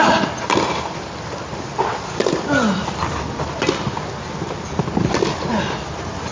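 Tennis rally: a racket strikes the ball five times, about every one and a half seconds, as the players trade groundstrokes.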